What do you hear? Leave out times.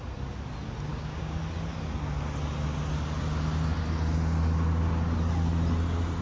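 Road traffic.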